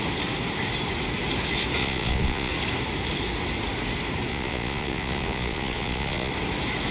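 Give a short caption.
An insect, cricket-like, chirping in an even rhythm.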